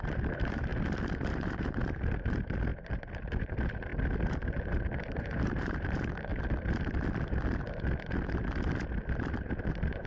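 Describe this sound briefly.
Mountain bike riding fast down a rough, rocky forest trail: continuous wind on the microphone and the rattle of the bike over stones and roots, with a steady high hum underneath.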